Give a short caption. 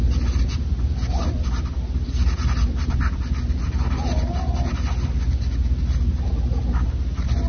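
Charcoal pencil scratching on paper in quick, irregular scribbling strokes, faint and continuous, over a low steady hum.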